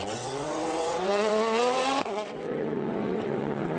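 Rally car engine accelerating hard, its note climbing steadily for about two seconds before cutting off suddenly, followed by an engine running at a lower, steadier pitch.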